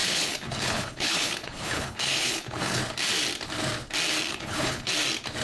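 Manual food chopper worked in quick repeated strokes, its blades whirring in short bursts about twice a second as it minces green chillies and ginger very fine.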